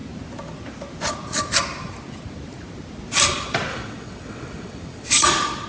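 Bronze sleeve bearing being slid by hand along a South Bend 13-inch lathe spindle: a few soft metal scrapes, then two sharper metallic clinks with a brief ring, about two seconds apart.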